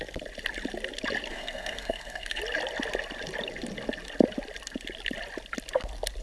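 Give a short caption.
Underwater sound picked up by a snorkeller's camera: water moving and bubbling around it.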